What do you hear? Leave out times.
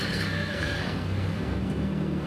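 Motor vehicle engine running close by: a steady, even low hum, while a car drives past.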